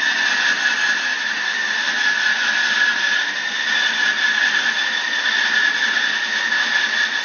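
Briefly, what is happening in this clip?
Homemade bandsaw cutting through wooden blocks, with a steady high whine during each cut.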